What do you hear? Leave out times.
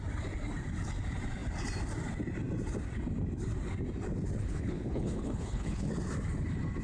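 Union Pacific double-stack intermodal freight train passing close: a loud, steady rumble of wheels on rail.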